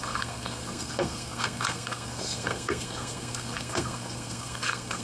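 Light, irregular clicks and taps of a red dot sight's mount being seated on a rifle rail and its thumb screw tightened, about eight in all, the sharpest about a second in and near four seconds.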